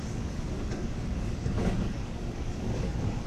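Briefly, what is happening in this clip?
Running noise heard inside a Keihan electric train carriage at speed: a steady rumble of wheels on rail, with a few scattered clacks from rail joints.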